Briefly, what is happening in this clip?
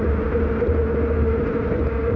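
Riding a bicycle: a steady buzzing whine over a constant low rumble of wind on the microphone.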